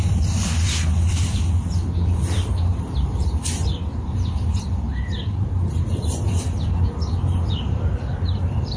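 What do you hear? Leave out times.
Small birds chirping steadily in quick, short falling notes, over a low steady rumble.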